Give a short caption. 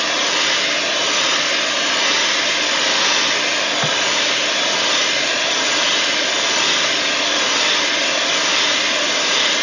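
Electric mixer running steadily at speed, whisking heavy cream and sweetened condensed milk to thicken a no-churn ice cream base.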